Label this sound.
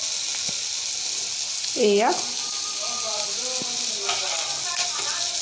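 frying food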